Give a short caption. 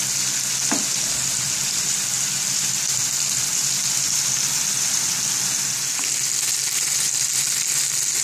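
Sliced mushrooms and chicken pieces frying in butter in a nonstick pan.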